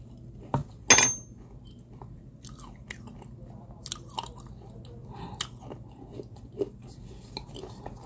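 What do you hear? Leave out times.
Biting and chewing of unglazed fired terracotta pottery coated in wet clay paste: a string of sharp crunches and clicks.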